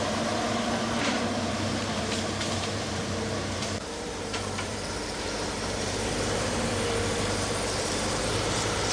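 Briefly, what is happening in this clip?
Hitachi hydraulic excavator's diesel engine running steadily.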